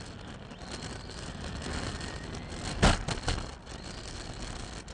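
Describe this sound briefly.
Onboard sound of an electric RC model car racing across a hard indoor floor: the motor whines up and down in pitch as it speeds up and slows, over steady tyre and chassis rattle.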